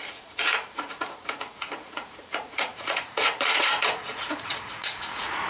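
Light, irregular clicks and taps of hands handling a wooden bracket against a bandsaw's cast-iron frame while a thumb screw is threaded in to hold it. The taps come in small clusters about half a second in, around two and a half to three and a half seconds in, and once more near the end.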